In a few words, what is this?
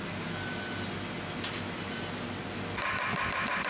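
knife chopping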